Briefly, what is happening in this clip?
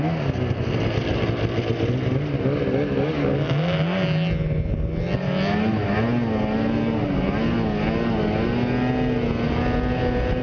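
Arctic Cat snowmobile engine running under way, its pitch rising and falling as the throttle is worked.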